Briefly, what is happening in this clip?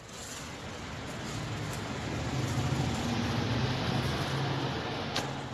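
Leg-press paper plate making machine being worked.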